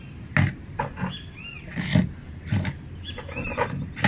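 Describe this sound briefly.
Small stones clicking and knocking as they are dropped into the bottom of a plastic plant pot and picked up off a wooden table, about a dozen separate knocks. Short, high, arching animal calls repeat several times behind them.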